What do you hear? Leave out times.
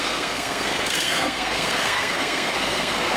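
Wood lathe running while a hand-held turning chisel cuts into a spinning wooden blank: a continuous scraping hiss.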